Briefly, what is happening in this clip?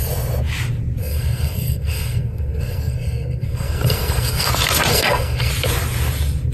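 Black felt-tip marker scratching across paper as lines are drawn, faint, with a steady low hum underneath.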